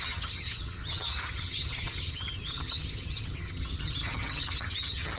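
A crowd of small songbirds chirping and twittering in the trees, a steady overlapping chatter of short high calls, over a low steady rumble of outdoor air.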